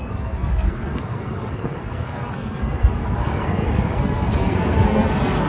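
Outdoor street ambience: a steady low rumble of wind on the microphone with faint distant traffic, and a single soft tap about halfway through.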